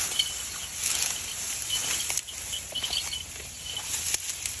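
Rustling and snapping of dry grass and stems, with a steady low wind rumble and a run of short, high chirps repeated many times, more often in the second half.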